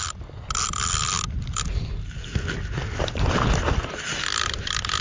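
Fishing reel rasping in two bursts, one about a second in and a longer one near the end, as a hooked dorado (mahi-mahi) pulls on the line. A low rumble of wind and water runs underneath.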